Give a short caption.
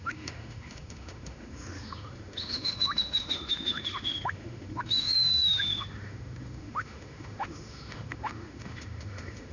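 Grey francolin pecking at dry soil: a scattered patter of small clicks with short, soft downward chirps. Three long, high, slightly falling squealing whistles with a hiss behind them stand out as the loudest sounds.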